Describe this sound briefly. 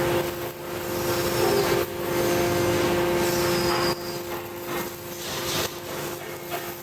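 1000-ton Kawasaki Yuko hydraulic press standing idle with its hydraulic power unit running: a loud, steady hum with two held tones over a hiss, which dips briefly and suddenly several times. Occasional knocks of sheet metal being handled at the press.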